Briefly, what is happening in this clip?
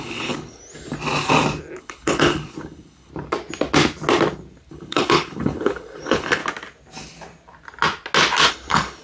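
Hands unpacking an electric lunch box in irregular bouts of handling noise.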